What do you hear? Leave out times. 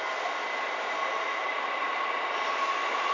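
JR West 227 series electric train at a station platform.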